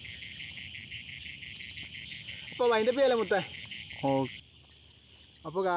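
Insects chirring in a fast, even pulse, typical of crickets. The chorus cuts off sharply about four and a half seconds in, leaving a fainter, steadier insect drone.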